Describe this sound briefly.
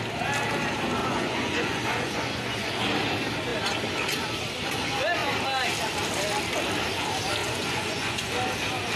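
Outdoor background of several people talking indistinctly over a steady noise.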